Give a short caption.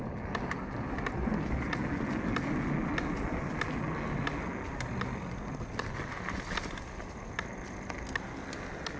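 Mountain bike being ridden on a dirt singletrack trail: tyres rolling on the dirt, with frequent sharp clicks and knocks as the bike rattles over the bumpy trail.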